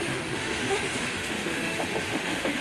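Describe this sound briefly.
Loaded coal hopper cars of a freight train rolling past at speed: loud, steady noise of steel wheels running on the rails, with no break.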